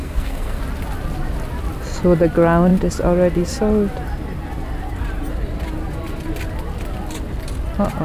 Street Market, Choma, Zambia - Chitenge traders - they dont want us here...
When I returned to Choma in June 2018, after two years, I was surprised seeing merely big building work and no market stalls and traders along the road. Since I had already spent a good ten days in Lusaka, I had seen similar development there, had spoken with traders, and learnt that since outbreak of the Cholera earlier that year, street vending had been forbidden, and market traders mostly not allowed to return to their business (apart only from a very small group of those certified as handicapped). However, a majority of people in the Zambian society rely on this part of the economy for their and their family’s daily survival. A couple of street markets in Zambia had recently gone up in flames; and I came across various rumours of arson. The later may come with little surprise reading below a quote from a local government announcement in Southern Province In Jan.
Southern Province, Zambia, August 2018